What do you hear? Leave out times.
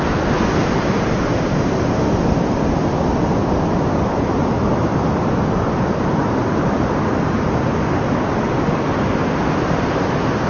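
Pacific surf breaking offshore and washing up a sandy beach: a steady, even rush of waves.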